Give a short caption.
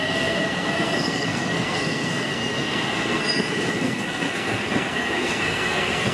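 Bombardier M7A electric multiple unit pulling away.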